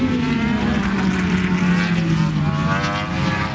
Donington Park Circuit, Derby, United Kingdom - British Motorcycle Grand Prix 2003 ... moto grandprix ...
British Motorcycle Grand Prix 2003 ... Practice ... part one ... mixture of 990s and two strokes ...
11 July, 09:50